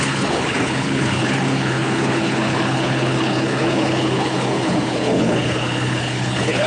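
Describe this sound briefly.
Land Rover engines revving and labouring off-road in mud and on a steep bank, the pitch rising and falling, over several abrupt cuts. The last stretch is a steady engine drone.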